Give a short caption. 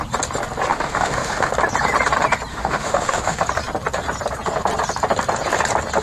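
Ducks feeding from shallow trays of grain, their bills rapidly dabbling and clicking against the feed and the trays in a dense, continuous patter.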